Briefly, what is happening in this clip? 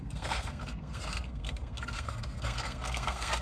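Close-up eating sounds of a paper-wrapped sourdough burger being handled and bitten.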